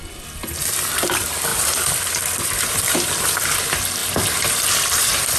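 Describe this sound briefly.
Mutton korma sizzling in a pot at the bhuna (frying-down) stage while being stirred with a spoon. Steady sizzle with scattered clicks of the spoon against the pot.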